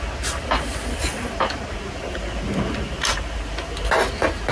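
Plastic building-block parts clicking and knocking as hands pull a cover panel off a brick-built turbofan engine model: scattered sharp clicks, the loudest a little past two and a half seconds in, then a quick run of several near the end.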